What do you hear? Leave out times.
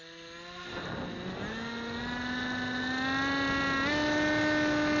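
Electric motor and propeller of an AXN Floater Jet foam RC plane, heard through a keychain camera on board. The motor spins up.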